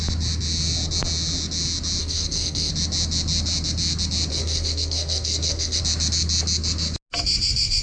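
Cicadas singing in rapid, even pulses over a low steady hum, with one sharp click about a second in.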